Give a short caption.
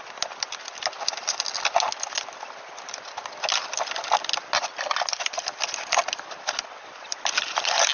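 Cardboard and plastic doll packaging being handled and opened.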